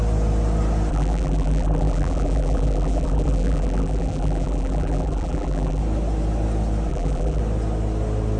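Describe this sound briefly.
Tractor-driven multicrop thresher running under load.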